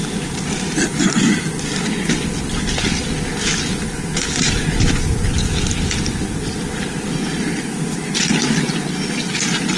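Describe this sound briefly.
Irregular footsteps crunching and crackling over leaf litter, twigs and rock on a forest floor.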